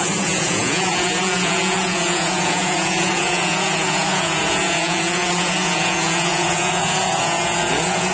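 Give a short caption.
Yamaha F1ZR two-stroke underbone racing motorcycles running flat out on a street circuit, several engines at once, their pitch sweeping up and down as they accelerate and pass.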